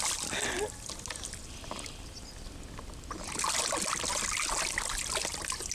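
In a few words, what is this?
water splashing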